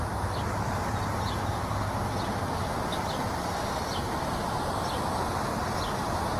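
Steady outdoor background noise at a pond's edge, with a short high chirp repeating about once a second.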